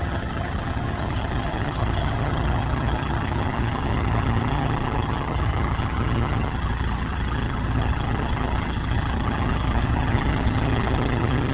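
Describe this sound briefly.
A heavy engine idling steadily, a constant low hum that neither rises nor falls.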